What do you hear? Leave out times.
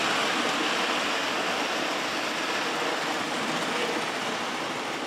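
OO gauge model trains running on the layout's track.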